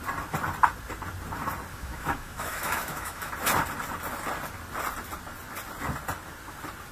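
Scattered light knocks, clicks and rustling of someone rummaging through craft supplies off-camera, looking for a packet of adhesive foam dimensionals. The loudest knocks come about half a second in and about three and a half seconds in.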